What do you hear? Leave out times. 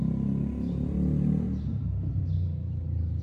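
A motor vehicle's engine running close by with a low rumble.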